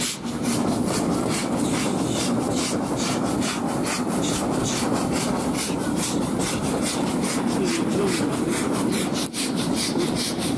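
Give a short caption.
S&DJR 7F 2-8-0 steam locomotive working hard at the head of its train, its exhaust beating in a steady, rapid rhythm. It is heard from an open carriage window over the running noise of the coaches on the rails.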